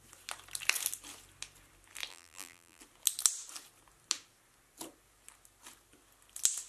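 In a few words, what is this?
slime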